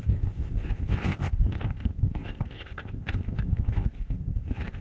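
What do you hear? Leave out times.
Wind rumbling on the microphone, with scattered light crunches and scrapes on crusty ice as a small ice-fishing rod is handled and laid down beside the hole.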